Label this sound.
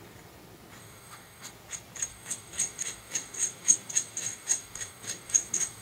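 coax connector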